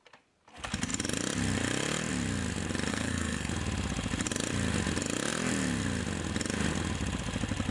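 Yamaha XS650 air-cooled parallel-twin motorcycle engine kick-started: it catches about half a second in and runs loudly, with an uneven throb and the revs rising and falling over and over.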